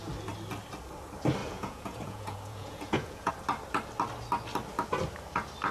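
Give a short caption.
Horse's hooves clip-clopping.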